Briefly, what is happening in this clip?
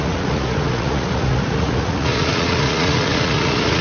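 Pump motors running steadily: a low engine-like hum under a broad hiss, shifting abruptly in character a few times.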